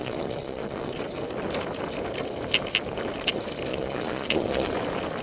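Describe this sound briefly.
Mountain bike descending a leaf-covered dirt singletrack: tyres rolling over wet leaves and dirt.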